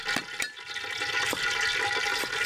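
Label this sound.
chopping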